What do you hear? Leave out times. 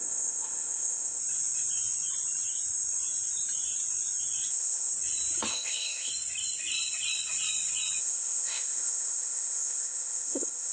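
Steady high-pitched insect chorus of the tropical forest, running without a break.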